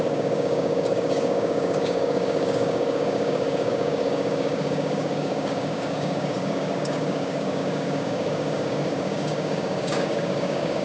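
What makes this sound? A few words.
pressing machine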